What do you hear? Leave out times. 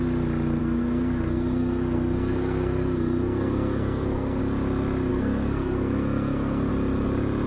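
ATV engine running under way, heard from the machine itself.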